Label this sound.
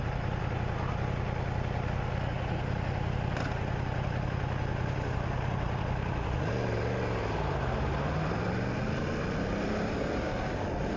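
motorcycle engine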